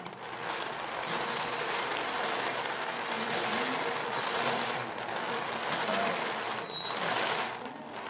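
Plastic bingo balls tumbling and clattering inside a turning wire bingo cage, a dense, continuous rattle.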